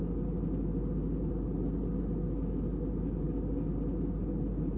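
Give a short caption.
Cabin noise of an Airbus A320 airliner in flight: a steady, unbroken low drone of the engines and air rushing past the fuselage.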